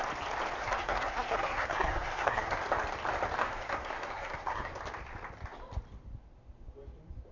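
Audience applauding: a dense patter of many hands clapping that tapers off and stops about six seconds in.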